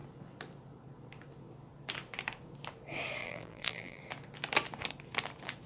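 Plastic blind-bag wrapper crinkling as it is squeezed and shaken in the hands, a quick run of small crackles that starts about two seconds in.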